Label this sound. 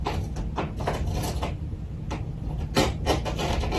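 clicks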